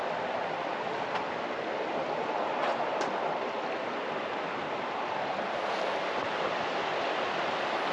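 Steady rushing outdoor noise with a few faint ticks.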